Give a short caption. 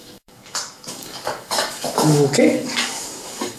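Scattered clinks and clatter of small hard objects being handled, with short stretches of a man's indistinct voice in between.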